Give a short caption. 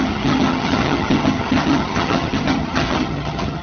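Keisei 3000-series electric commuter train running past, its wheels clacking over the rail joints in a quick, even rhythm.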